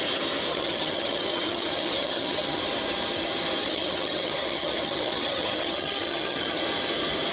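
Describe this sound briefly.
Electric air pump running steadily, blowing air through a hose into a large vinyl inflatable as it fills: a constant rushing hum with a high steady whine.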